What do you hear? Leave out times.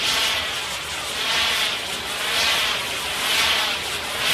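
Firework gerbs (spark fountains) on a rotating pyrotechnic set piece.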